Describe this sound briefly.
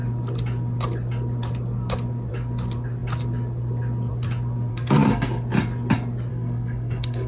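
Laptop keyboard keys being tapped one at a time, irregular clicks as a Wi-Fi network password is typed in.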